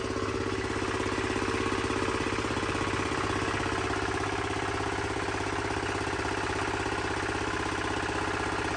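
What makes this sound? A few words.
tiller engine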